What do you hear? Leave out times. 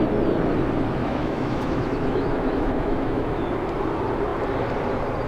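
Light single-engine propeller plane touching down and rolling out on the runway.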